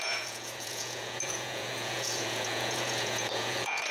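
Seasoning being worked into egg-roll filling in a stainless steel mixing bowl: a steady scraping noise that stops suddenly just before the end, with a few sharp clinks against the bowl.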